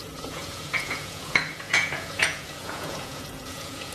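Whole spices sizzling in hot oil in a metal pot, a steady frying hiss broken by about five sharp clicks between one and two and a half seconds in.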